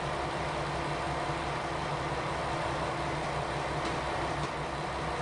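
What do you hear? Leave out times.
Diesel railcar engine idling steadily with an even low throb while the train stands still.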